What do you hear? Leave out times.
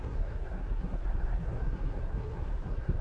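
Steady road noise of a car driving on a rain-wet road, heard inside the cabin: a low rumble of tyres and engine with a light hiss.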